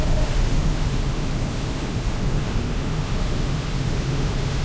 VÅRDKASBACKEN, Härnösand, Sverige - moving under the windmill
Recording made below the wind turbine at Vårdkasen in Härnösand. The recording was performed with movement from the front in the wind turbin to the back and with 2 omnidirectional microphone's.